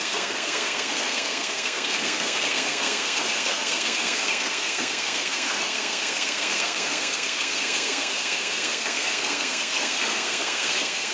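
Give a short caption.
Heavy hail with many ping-pong-ball-sized stones pelting down densely. It drums on the sheet-metal canopy roof overhead and clatters on the paving in a steady, deafening din that does not let up.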